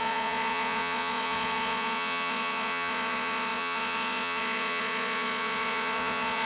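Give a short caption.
Petrol-engined radio-controlled scale Robinson R22 helicopter running steadily with engine and rotor at flight speed.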